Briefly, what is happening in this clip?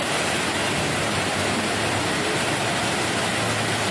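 Steady rain falling, an even hiss that does not change.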